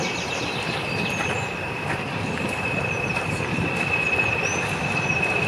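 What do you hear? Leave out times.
Diesel locomotive hauling coaches, running slowly and drawing nearer from a distance, with a steady high-pitched whistle over a low rumble.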